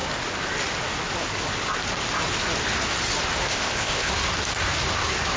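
Plastic grafting tape crinkling with a few short crackles as it is stretched and wound around a thin plant stem, over a steady outdoor hiss.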